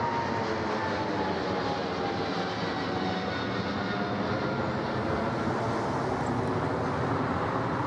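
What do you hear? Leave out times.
Twin-engine jet airliner climbing out overhead just after takeoff, its engines loud throughout.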